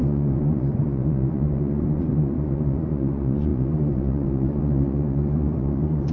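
Steady low rumble of jet engines and rushing air inside an airliner cabin in flight at altitude.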